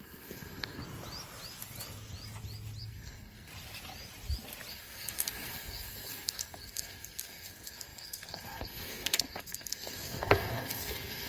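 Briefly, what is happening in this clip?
African bush elephant feeding close by: leafy plants rustling and tearing as it pulls them with its trunk, with soft crunching as it chews.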